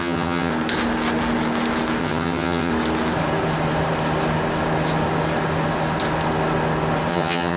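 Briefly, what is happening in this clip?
Steady fan-like hum in a garage.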